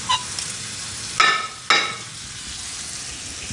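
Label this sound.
cutlery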